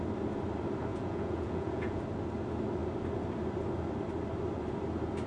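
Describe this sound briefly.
Hoover Link X Care HLX C10DRGR condenser tumble dryer running mid-way through a Rapid 45 drying cycle: drum turning and fan running with a steady rumble and hum.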